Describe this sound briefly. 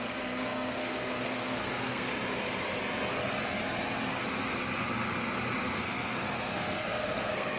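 Shark upright bagless vacuum cleaner running as it is pushed over dirty carpet.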